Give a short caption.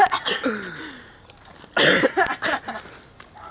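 Several young men's voices in bursts of shouting and laughing, with coughing, separated by short quiet gaps.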